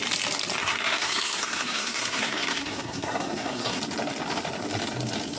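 Cross-cut desktop paper shredder (5×40 mm cut) shredding a sheet of A4 paper fed in by hand. The cutting noise starts abruptly, is loudest over the first couple of seconds, then carries on a little quieter.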